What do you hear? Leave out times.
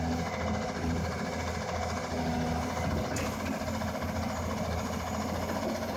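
Excavator with a boom-mounted rock drill attachment running steadily.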